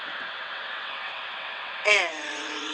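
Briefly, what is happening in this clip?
Ghostly voice sounds from the spirit-board game playing through a phone's speaker.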